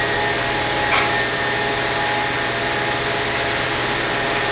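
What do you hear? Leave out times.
Zipper truck's engine running steadily as the truck creeps under the concrete arch.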